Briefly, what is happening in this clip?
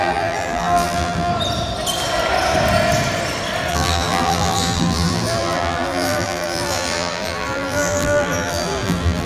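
Indoor basketball game: a ball bouncing on the court among other knocks, with players and spectators calling out, echoing in a large hall.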